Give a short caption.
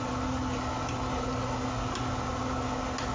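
A few faint, irregular small clicks as a tool pries at the little plastic retainer clip holding the pinch roller in a Sony 8mm camcorder's tape mechanism, over a steady faint hum.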